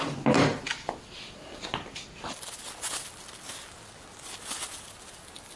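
Close handling of a plastic TV remote on a wooden table, with a sharp knock about half a second in, then soft, scratchy rustling of a paper tissue being crumpled and rubbed.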